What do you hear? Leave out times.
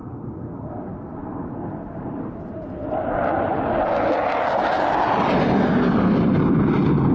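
F-15 twin-engine fighter jet making a low-level pass.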